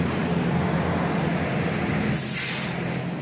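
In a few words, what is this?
CNC machine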